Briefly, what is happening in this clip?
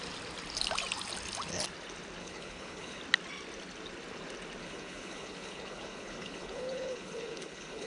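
Steady trickle of running water.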